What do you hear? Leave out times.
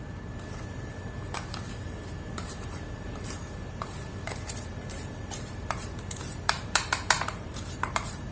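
Steel spoon scraping and tapping against a stainless steel mixer jar while powdery sugar premix is scooped out into a bowl.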